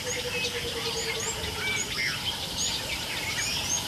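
Bush ambience: many small birds chirping, short rising chirps repeated over a steady background hiss, with a faint long note sliding slightly down in the first two seconds.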